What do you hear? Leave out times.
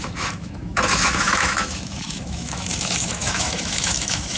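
Hands rubbing salt over the skin of a whole raw fish on a stainless steel tray.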